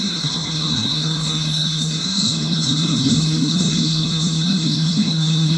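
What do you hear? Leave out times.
Steady high insect trilling.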